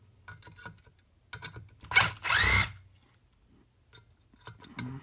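Cordless impact driver running in two short bursts about two seconds in, its motor pitch rising and falling as it works on the Phillips screws holding the light's lid. Light clicks and handling knocks come in between.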